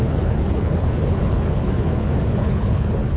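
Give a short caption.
Steady, loud drone of a twin-turboprop jump plane in flight, with wind rushing past the open jump door and buffeting the microphone.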